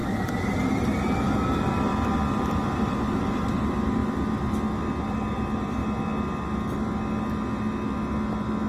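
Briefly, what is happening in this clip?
Airbus A320 jet engines spooling up to takeoff power, heard from inside the cabin.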